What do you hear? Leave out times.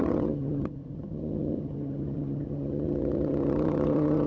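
KTM 1190 Adventure R's V-twin engine heard from on board while riding, pulling hard.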